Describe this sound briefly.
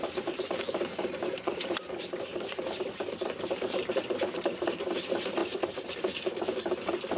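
Deer fawns sucking milk from rubber nipples on a wooden bottle feeder.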